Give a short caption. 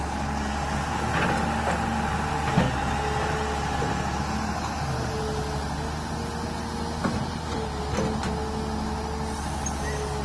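Radio-controlled model dump trucks and excavator running: a steady low hum under electric motor whines.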